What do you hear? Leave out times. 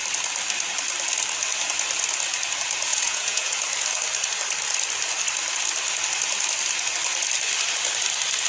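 Model of a JR East Yamanote Line commuter train running on its track: a dense, high, rapid clatter of small wheels on the rails.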